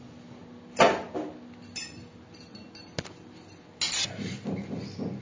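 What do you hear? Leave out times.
Stainless-steel kitchenware clanking.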